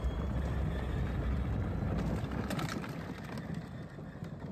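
Hard plastic wheels of a Power Wheels Jeep Hurricane Extreme ride-on toy rumbling and clattering over wooden boardwalk planks, with a few sharp knocks; it gets quieter in the last second or so.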